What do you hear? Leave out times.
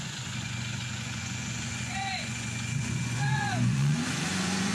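Turbo-diesel truck engines idling.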